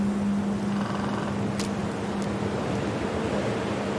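Steady hiss with a low, even hum beneath it, broken by two short clicks a little over half a second apart near the middle.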